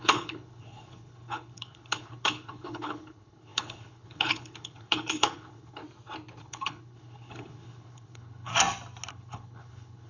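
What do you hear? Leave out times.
Irregular metallic clicks and clinks as a thread is tapped by hand in a part held in a metal lathe's chuck, the tap kept square by the tailstock centre.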